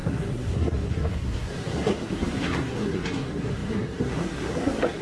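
Storm wind buffeting the microphone over heavy seas breaking against a bulk carrier's bow: a steady rushing noise, deepest in the low end, with a few short, sharp hits along the way.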